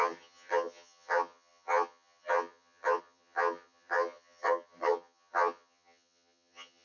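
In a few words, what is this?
dog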